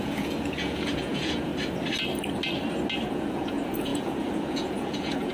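A handful of light metallic clinks and taps, mostly around the middle, as hand tools and loosened bolts knock against a Mahindra Bolero Maxitruck gearbox's cast rear housing. Under them runs a steady low background hum.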